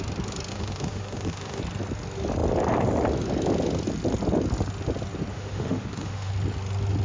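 Lawn mower running as it is pushed across the grass, with a steady low hum and a continual rattling clatter. A louder, rougher burst of cutting noise comes about two seconds in and lasts a few seconds, while the hum drops back in the middle and returns near the end.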